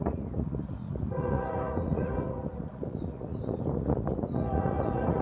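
A Norfolk Southern diesel locomotive's air horn sounds two long blasts, the first about one and a half seconds in and the second near the end, over the low rumble of the approaching train.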